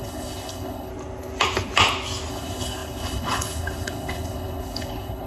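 Knife cutting through a mahi fillet, working the bones out down the middle, with faint wet scraping over a steady low hum. Two sharp knocks come close together about one and a half seconds in, the second louder.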